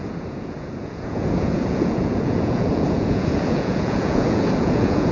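North Sea surf breaking and washing up a sandy beach, a steady rush that swells louder about a second in as a wave comes in.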